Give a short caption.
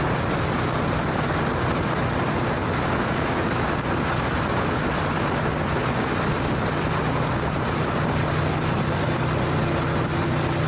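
Honda CTX700 motorcycle's parallel-twin engine holding a steady highway cruise at about 70 mph, a constant low hum under an even rush of wind and road noise.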